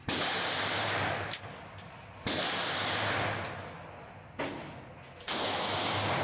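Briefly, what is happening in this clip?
Compensated Glock 17 9 mm pistol fired single shots in an indoor range, each shot echoing off the walls.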